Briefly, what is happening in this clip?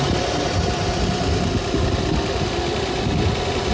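Nissan Maxima's VQ35DE 3.5-litre V6 idling steadily, left running after a fresh radiator fill to bleed air out of the cooling system.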